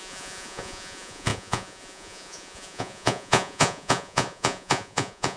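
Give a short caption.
A hammer tapping repeatedly on the Honda ANF125 Innova's engine to work a tight part loose.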